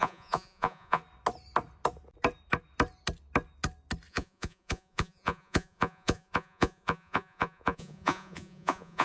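A steel cleaver mincing raw chicken on a round wooden chopping block: quick, even chops at about three or four a second. Near the end a low steady hum comes in and the chops grow fainter.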